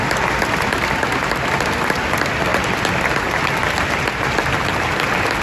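Large concert audience applauding steadily, a dense mass of many hands clapping at once.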